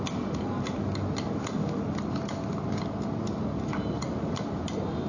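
Chopsticks and a metal spoon clicking and tapping irregularly against a ceramic bowl while stirring a wet herb mixture, over a steady low hum.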